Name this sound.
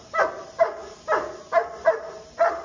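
dog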